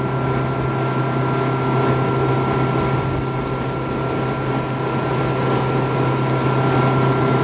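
Mercury Verado 250 supercharged six-cylinder outboard on a Boston Whaler 230 Dauntless center console, running steadily at speed. Its drone is mixed with the rush of water off the hull.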